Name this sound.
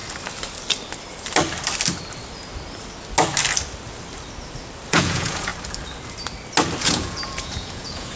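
axe chopping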